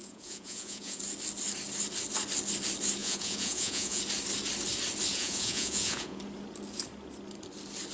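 Bristle brush scrubbing powder fouling off the oiled steel cylinder of a .22 revolver in quick back-and-forth strokes, a brisk scratchy rasping. The scrubbing eases off a little past two-thirds of the way through, then picks up strongly again near the end.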